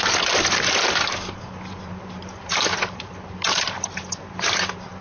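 Plastic bag of grated Emmentaler crinkling as it is handled. There is a long rustle of about a second and a half, then three short crinkles about a second apart as the cheese is shaken out.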